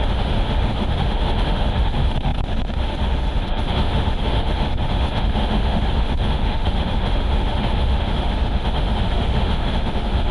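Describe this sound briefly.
Steady, loud rumble of a car driving along a paved highway, a low drone of road, tyre and engine noise that does not change.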